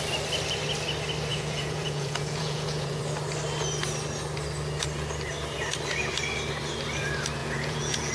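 Outdoor ambience of small birds chirping on and off, including a quick run of pips early on, over a steady low hum, with a few sharp clicks in the second half.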